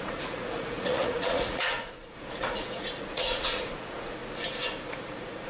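Light metallic clinks and rattles of a screwdriver and small hand tools being handled, in three short bursts.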